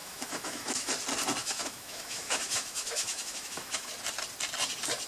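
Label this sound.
glue bottle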